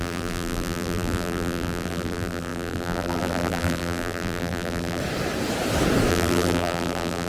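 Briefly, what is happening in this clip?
Sea waves breaking and washing up the beach.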